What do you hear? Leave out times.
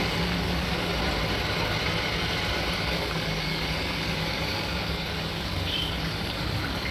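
Pastry parcels deep-frying in hot oil in a pan: a steady sizzle and bubbling of the oil over a low hum.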